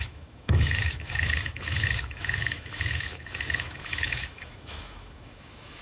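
Metal model locomotive chassis being handled and moved on a woven fabric table mat: a sharp knock about half a second in, then a run of rubbing, scraping strokes about two a second that stops a little before the end.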